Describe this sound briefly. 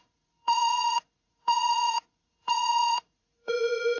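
Broadcast tape leader: a steady line-up test tone over colour bars.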